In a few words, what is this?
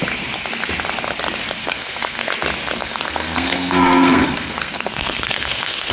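cow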